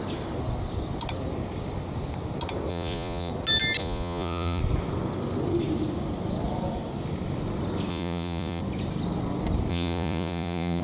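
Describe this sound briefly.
Steady low rumble of engines from a departing train and motorcycles idling at a level crossing, with faint bird chirps.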